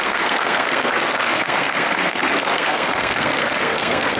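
Audience applauding: many hands clapping in a dense, steady patter, easing slightly near the end.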